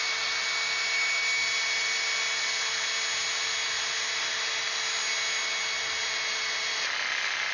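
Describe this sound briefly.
Ridgid power drill spinning a bit on a bolt of a screen printing press print head.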